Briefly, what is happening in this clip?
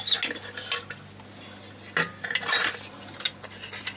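Small sheet-metal parts of a hurricane oil lantern being handled, knocking and clinking together, with two spells of quick rattling clicks.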